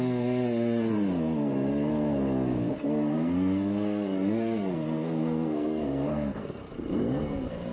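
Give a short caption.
KTM 300 TPI two-stroke dirt bike engine pulling hard up a steep hill climb, held at high revs with a wavering pitch.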